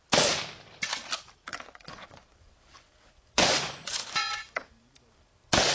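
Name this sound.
shotgun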